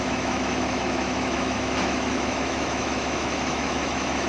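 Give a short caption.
Diesel engine of a Doosan SD200N wheel loader running steadily at idle while its raised bucket holds a suspended engine.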